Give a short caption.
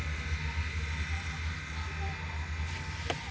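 Low, steady rumble of a vehicle's engine heard from inside its cabin.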